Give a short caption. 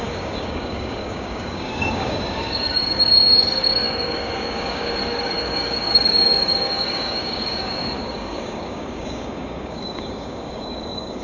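Train rolling through a railway station, with a steady rumble of wheels on rail.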